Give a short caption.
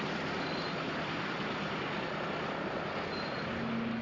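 Douglas DC-3's twin radial piston engines and propellers running on the ground, a broad steady engine noise.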